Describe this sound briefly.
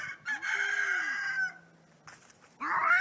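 Two cats yowling at each other in a standoff.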